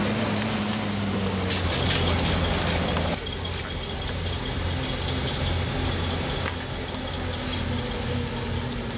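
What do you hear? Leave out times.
Lexus LFA's V10 engine running at low revs as the car rolls slowly, a steady low engine note with slight rises and falls in pitch. Background voices are mixed in.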